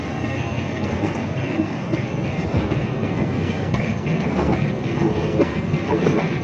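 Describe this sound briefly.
CNC oscillating knife cutting machine running while it cuts and grooves a polyester fiber acoustic panel.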